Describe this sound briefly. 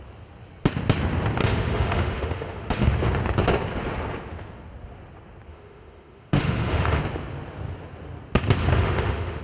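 Aerial fireworks shells bursting in an irregular volley.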